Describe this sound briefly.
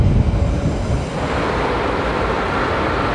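Passenger train passing close, its carriages rumbling on the rails.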